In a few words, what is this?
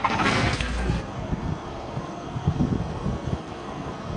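car engine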